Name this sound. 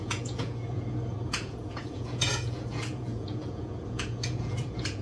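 cutlery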